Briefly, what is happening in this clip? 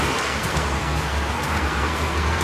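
Steady outdoor background rumble with a hiss.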